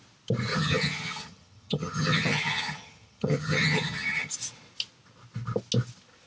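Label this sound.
crayon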